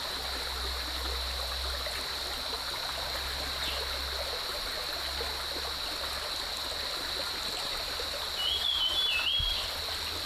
Bird calls, The sound of water streams
Puli Township, Nantou County, Taiwan